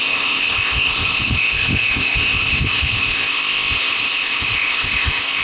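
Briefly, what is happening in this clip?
Steady machine hiss with a high whine, running without a break. Over it come a few sharp knocks and low thuds as workers lever and roll heavy logs with an iron crowbar and a wooden pole.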